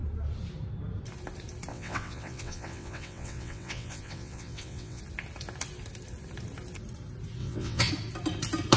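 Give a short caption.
Irregular small clicks and clatter throughout.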